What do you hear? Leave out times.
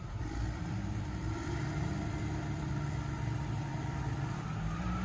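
Diesel truck engines straining against each other in a truck tug-of-war: a deep steady engine drone under repeated revs that rise and fall several times.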